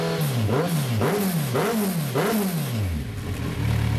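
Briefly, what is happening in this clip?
A 2016 Kawasaki Z1000's inline-four engine running through a Lextek OP1 exhaust silencer, with the bike standing still.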